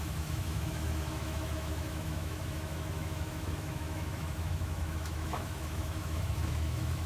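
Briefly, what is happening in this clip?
Car engine idling with a steady low rumble and hum.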